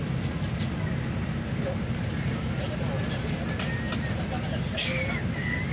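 Indistinct voices of a small group of people talking over a steady low rumble, with a brief high-pitched squeal about four and a half seconds in.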